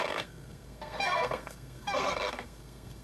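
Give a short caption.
Three short squeaks of something rubbed across a dry-erase whiteboard, the last falling in pitch.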